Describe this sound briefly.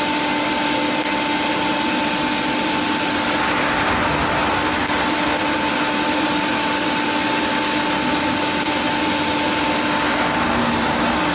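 DC TIG welding, with a steady electrical hum from the arc and power source holding two fixed tones throughout.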